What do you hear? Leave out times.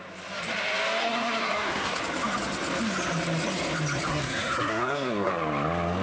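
Rally cars driven hard on a tarmac stage: engine revs climbing and dropping again and again through the gears.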